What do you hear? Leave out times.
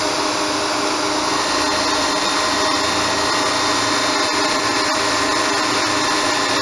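Small motor-driven wood lathe running steadily while a hand-held turning tool cuts into a spinning wooden blank. The cutting noise swells a few times as the tool is worked along the piece.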